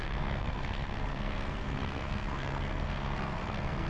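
Airbus AStar helicopter in steady flight: a constant loud rush of engine and rotor noise with a few steady tones held over it.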